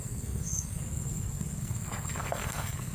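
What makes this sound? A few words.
fish splashing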